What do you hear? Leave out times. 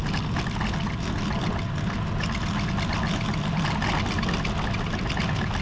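Steady low rumble of wind buffeting the microphone of a camera on a moving bicycle, mixed with a hiss of road noise.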